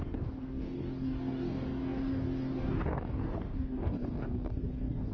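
Personal watercraft running at speed: a steady engine drone under wind buffeting on the microphone and the rush of spray off the hull, with louder splashing about three seconds in.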